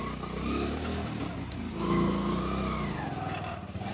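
Honda motorcycle engine running, rising in pitch and level about two seconds in, then falling back to a steady, even idle near the end.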